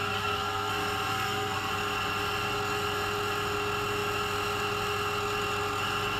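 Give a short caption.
Comec valve refacing machine running steadily while a Peugeot 205 GTI valve face is ground against its stone, a constant machine whine over a low motor hum.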